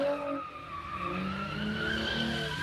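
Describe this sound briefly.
A car doing donuts: its engine is held at high revs that rise and fall over and over while the tyres screech as they spin and slide.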